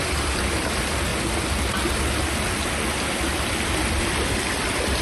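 Water flowing over a dam, a steady rushing noise.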